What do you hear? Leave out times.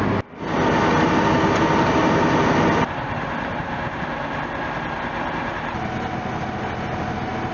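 URB-2A2 truck-mounted drilling rig running during a drilling test: steady engine and machinery noise.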